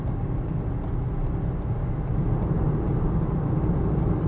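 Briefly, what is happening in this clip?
Car interior noise at highway speed.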